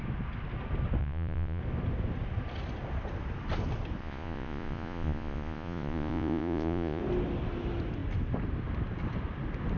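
Wind buffeting the microphone of a bicycle-mounted action camera while riding in city traffic, with a steady low rumble of road and traffic noise. A brief low tone sounds about two-thirds of the way through.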